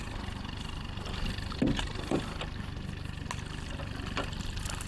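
Boat motor idling with a steady low hum, while a redclaw pot's rope and float are handled, giving a few sharp knocks about two seconds in and one more a little later.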